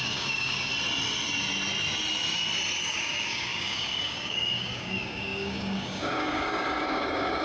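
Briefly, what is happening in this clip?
Radio-controlled model trucks running, a steady mechanical vehicle sound.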